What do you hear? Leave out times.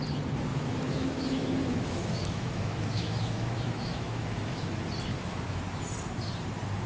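Outdoor ambience of small birds chirping, short high chirps coming in irregular clusters throughout, over a low steady hum.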